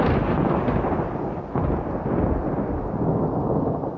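Thunder rumbling and slowly dying away after a close clap, with sharp crackles about half a second and nearly two seconds in, over steady rain.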